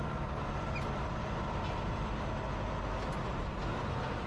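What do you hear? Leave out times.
Peterbilt 579 semi truck's diesel engine running as the truck drives slowly, a steady drone with road noise.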